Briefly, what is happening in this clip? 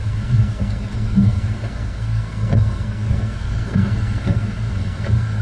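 Outboard motor running steadily at low trolling speed, a constant low drone, with a few sharp knocks about the boat.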